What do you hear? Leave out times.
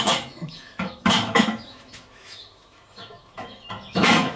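Large round metal griddle plate being shifted and turned on a kettle grill's fire plate: a few separate metal scrapes and clunks as it is set into place.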